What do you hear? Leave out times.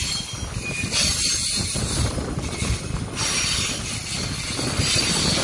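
Loaded container freight wagons rolling steadily past: a continuous rumble of steel wheels on the rails with a high hiss that swells and eases as the wagons go by.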